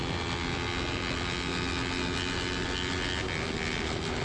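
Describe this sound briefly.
Motorcycle engine running hard, its pitch falling and rising again several times as the throttle and speed change.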